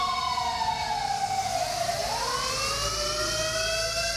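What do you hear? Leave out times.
Fire truck sirens wailing, several rising-and-falling tones overlapping and growing louder as the trucks approach.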